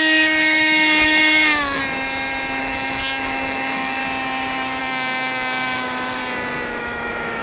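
The AXN Floater RC plane's electric motor and propeller whine, heard from the onboard camera. The motor spools up quickly at launch and holds a high pitch. Just before two seconds in it drops a step to a lower, slowly sagging cruise pitch, then jumps back up near the end. The propeller is badly out of balance, which the uploader says shakes the camera at full throttle.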